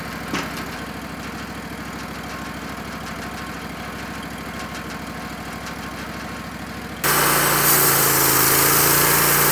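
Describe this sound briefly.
Wood-Mizer LT15 Wide band sawmill running and sawing through a cant, a loud steady engine and blade noise.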